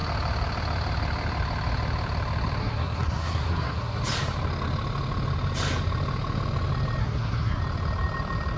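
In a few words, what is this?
truck engine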